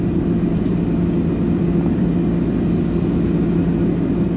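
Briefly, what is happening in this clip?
Steady hum of a car heard from inside its cabin, coming to a stop and idling at a red light; the level stays even throughout with a constant low drone.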